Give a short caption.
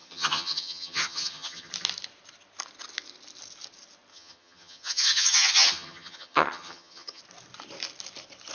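Black Velcro hook-and-loop strap being ripped apart and pressed together, with rasping rips and handling rustles.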